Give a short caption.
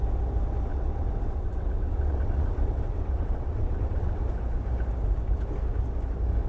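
Steady road and engine noise inside a Volvo 780 semi-truck cab cruising at highway speed, mostly a deep, even rumble.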